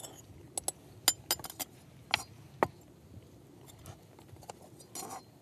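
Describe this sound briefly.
Cutlery clinking against plates, metal pots and glasses during a meal.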